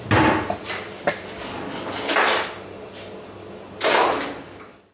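Kitchen cupboard and drawer being worked: a loud thump of a door shutting, a small click, then two longer scraping slides as a drawer is handled and a chopping board taken out. The sound cuts off suddenly near the end.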